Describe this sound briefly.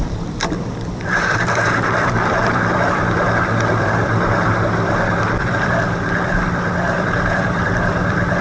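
Spinning reel.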